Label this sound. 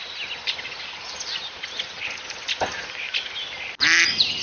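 duck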